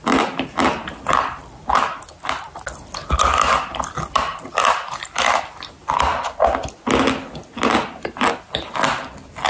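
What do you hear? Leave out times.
Close-miked chewing of dry, crispy clay.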